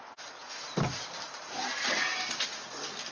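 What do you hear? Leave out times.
Broken, rotten pieces of a wooden boat's sawn floor timber being handled and set down.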